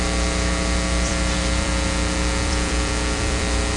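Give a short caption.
Steady electrical mains hum with faint hiss, a stack of even unchanging tones and no programme sound: the blank gap left in the broadcast recording for local station ads.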